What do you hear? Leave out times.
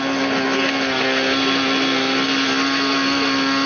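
Electric motor and gear drive of an RC ornithopter giving a steady whine.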